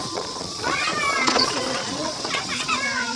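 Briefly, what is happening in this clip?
Children playing at a playground: several kids' voices calling and chattering in short high-pitched bursts, over a steady high hiss.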